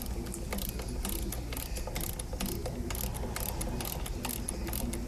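Small ratchet wrench clicking in quick, uneven strokes while turning the hex stem of an air conditioner's refrigerant service valve. A steady low hum runs underneath.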